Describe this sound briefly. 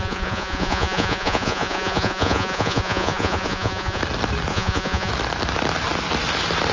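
Heavy rain falling, a dense steady hiss of drops.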